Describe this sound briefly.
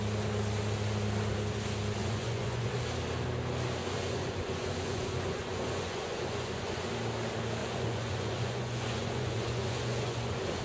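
Motorboat engine running at speed.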